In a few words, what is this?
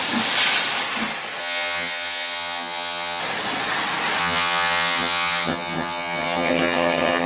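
steam locomotive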